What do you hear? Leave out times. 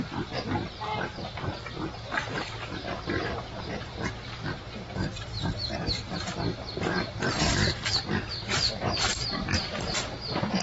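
Black pigs grunting, a sow with her young piglets.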